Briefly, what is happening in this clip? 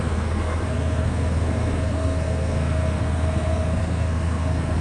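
Heavy truck's diesel engine pulling uphill under load, a steady low drone.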